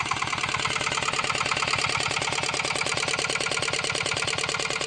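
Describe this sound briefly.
Mitsubishi D7 single-cylinder diesel engine running steadily, its firing strokes coming as a fast, even chugging. It sounds solid and smooth, a sign of a healthy engine that is not smoking.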